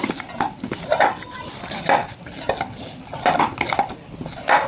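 Hands working soft dough in a stainless steel bowl: irregular knocks and taps of the dough and fingers against the steel, with a few sharper strikes spread unevenly.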